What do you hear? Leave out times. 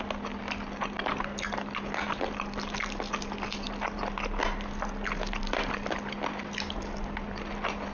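Close-miked eating of spicy chicken curry and rice by hand: biting and chewing with many sharp mouth clicks and smacks, and a low steady hum underneath.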